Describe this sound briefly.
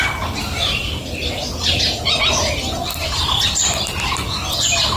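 Birds chirping and calling.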